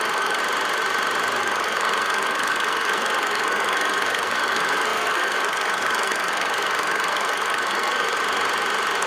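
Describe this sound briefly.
8mm film projector running: a steady mechanical whirr with a constant high whine, the only sound on a silent home movie.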